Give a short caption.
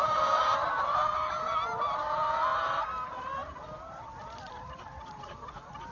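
A large flock of laying hens clucking and calling together, many voices overlapping.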